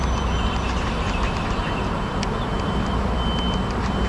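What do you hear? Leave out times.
Steady low rumble of outdoor background noise.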